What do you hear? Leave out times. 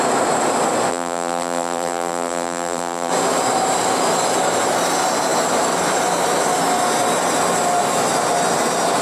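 Industrial horizontal bandsaw cutting through a thick forged aluminum part, with the part fed slowly into the blade: a loud, steady machine noise of blade motor and cutting, with a thin high-pitched whine held throughout.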